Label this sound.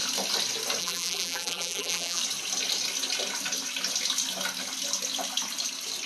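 water tap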